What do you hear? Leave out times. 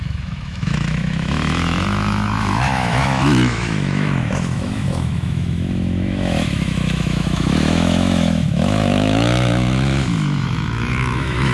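Motocross dirt bikes revving hard around the track and past close by, the engine pitch rising and falling over and over as the riders work the throttle through the jumps and turns.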